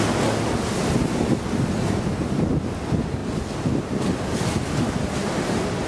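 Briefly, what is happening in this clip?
Wind buffeting the microphone and water rushing past a moving river boat, with the boat's engine running low underneath.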